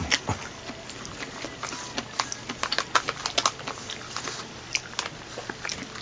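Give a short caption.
A person eating Korean-style beetroot salad with chopsticks, close to the microphone: faint wet chewing and lip smacks broken by many small sharp clicks.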